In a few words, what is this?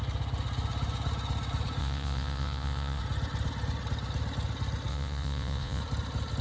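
motorcycle engine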